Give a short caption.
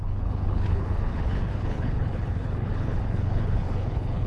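Steady low rumble of riding on a highway: motorcycle engine and road noise mixed with wind on the rider's microphone.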